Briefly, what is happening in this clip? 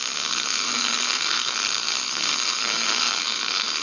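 MIG welding arc running, a steady hiss as a weld bead is laid to join a steel cup to its base plate.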